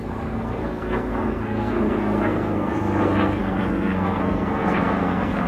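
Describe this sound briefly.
Single-engine aerobatic propeller plane flying a display overhead.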